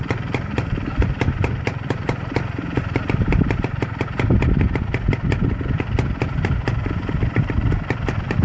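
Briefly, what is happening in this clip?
Trials motorcycle engine running at low speed while being ridden over rocks, with repeated short bursts of throttle between quieter stretches.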